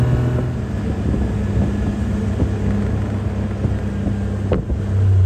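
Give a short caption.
Car or truck engine and road noise heard from inside the moving vehicle.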